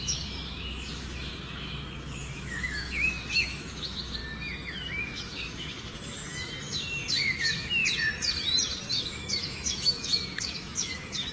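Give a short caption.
Small birds chirping and twittering, many quick rising and falling chirps that come in clusters, over a faint steady low hum.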